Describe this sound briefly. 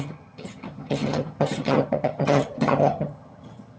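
Metal clicks and clanks of a wrench working a nut onto a spindle-housing bolt on a steel mower deck, in an irregular run, with the nut threading on stiffly.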